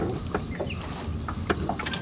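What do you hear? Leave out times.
Scattered clicks and light knocks of a spinning rod and reel being handled and cranked in a small metal boat as a bream is reeled in and landed.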